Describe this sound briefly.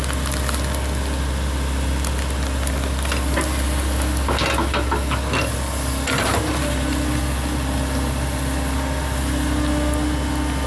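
SANY crawler excavator's diesel engine running steadily under load.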